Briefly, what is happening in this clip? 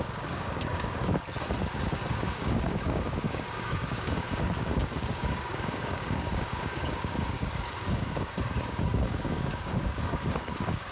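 Two-wheel walking tractor engine running steadily while pulling an inter-row spring-tine cultivator through the soil. The engine sound dips briefly late on.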